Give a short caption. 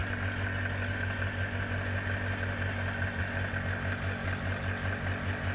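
Rotax 494 two-stroke twin of a 1997 Lynx G-type Enduro 500 snowmobile idling steadily with an even, pulsing beat, while its idle speed is being set a little lower.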